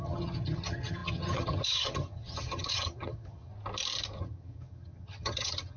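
Ratchet wrench with a 17 mm socket clicking in several short bursts as it turns the bolt at the lower mount of a rear shock absorber.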